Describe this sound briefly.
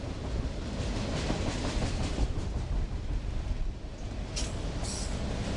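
Freight train of autorack cars rolling past close by: steady rumble and clatter of steel wheels on the rails.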